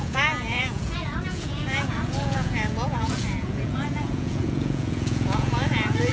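An engine running steadily close by, growing louder from about halfway through, under people talking.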